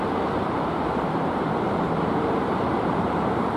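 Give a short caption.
Wuppertal Schwebebahn suspension-railway car running along its overhead steel track, a steady even running noise with no sudden changes.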